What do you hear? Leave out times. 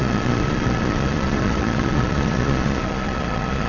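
Steady helicopter noise: a constant turbine whine over rotor rumble, unchanging in pitch.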